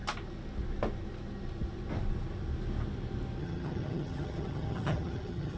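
Catamaran's inboard engines running steadily in reverse gear, a low even rumble, with a few sharp clicks and knocks over it.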